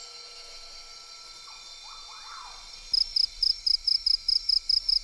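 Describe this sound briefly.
Cricket chirping.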